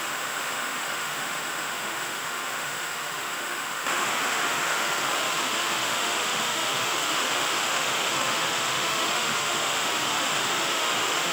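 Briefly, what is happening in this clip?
Heavy rain pouring down steadily.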